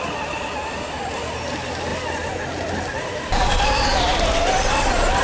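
RC crawler truck's electric motor and geared drivetrain whining as it drives, the pitch wavering up and down with the throttle. About halfway through the sound jumps louder, with a low rumble underneath.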